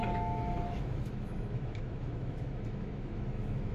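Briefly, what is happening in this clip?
Metro-Cammell M-Train electric multiple unit of the MTR Island Line running, heard on board: a steady rumble of wheels and motors with a low hum.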